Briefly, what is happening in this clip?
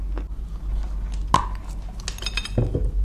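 Close-miked chewing of a chunk of white Turkestan chalk.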